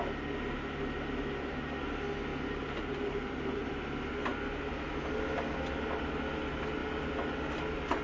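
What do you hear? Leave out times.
Yanmar compact tractor's diesel engine running at a steady speed, with scattered light clicks and knocks.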